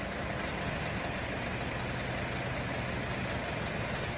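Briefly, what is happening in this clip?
Heavy vehicle engine running steadily with an even low drone.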